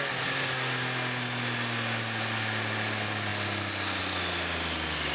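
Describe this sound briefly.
Triumph Sprint ST 955's inline-triple engine heard from onboard under way, with wind rush.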